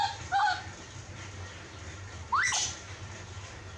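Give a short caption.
Newborn baby monkey crying: three short coo calls in quick succession.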